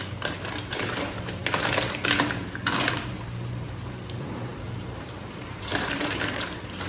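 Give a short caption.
Metal spatula stirring batik clams in chili sauce in a wok, scraping the pan and clattering the shells. It comes in irregular bouts.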